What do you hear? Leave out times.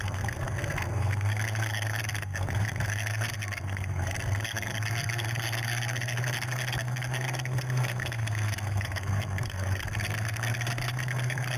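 A 250 cc sport quad's engine running at a steady pace.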